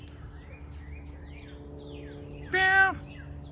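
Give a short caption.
Woodland ambience: a faint steady insect drone and small birds giving short rising chirps.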